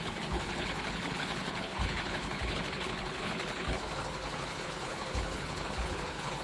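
Electric household sewing machine running steadily, stitching a long seam through flannel sheeting.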